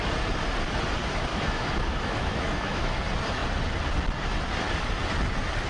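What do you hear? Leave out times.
Humvee's V8 diesel engine running as the truck rolls slowly forward, under a steady low rumble of outdoor noise.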